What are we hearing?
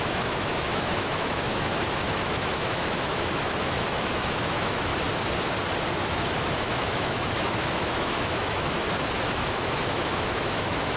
Waterfall / Dam / River in Suburbs
This is recorded at Droescher's Mill in Cranford NJ. The local dam used to power a waterwheel. The wheel is no longer in operation but it's still a nice relaxing spot. A little waterfall is in the foreground, a big waterfall (the dam) is in the background, and the sounds of traffic are audible faintly.
It can be played as a loop.
Zoom XYH-5 > Zoom F1 Field Recorder
ambient, creek, current, field-recording, loop, river, water, waterfall